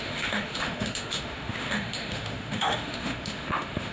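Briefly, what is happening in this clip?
Coriander paste being scraped by hand off a stone grinding slab into a steel bowl: scattered clicks and taps, with the bowl clinking now and then.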